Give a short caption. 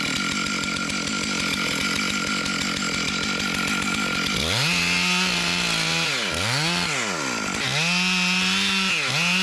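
Large two-stroke chainsaw cutting through the trunk of a big poplar.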